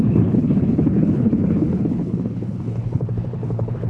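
Military helicopters in flight: the rumbling rotor and engine noise of an H-53, changing about two and a half seconds in to an H-60's steadier pitched drone with a regular blade chop.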